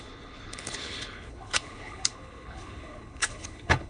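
Duct tape pulled off its roll with a short rasping rip about a second in, followed by a few sharp clicks and knocks of handling, the loudest a knock near the end as the tape roll is set down on the workbench.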